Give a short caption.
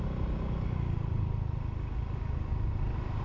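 Steady low rumble of a motor vehicle running on the road.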